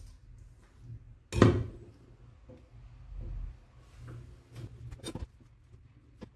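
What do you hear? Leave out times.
Chef's knife clicking, tapping and scraping on a plastic cutting board as a small fish is filleted: many short irregular clicks.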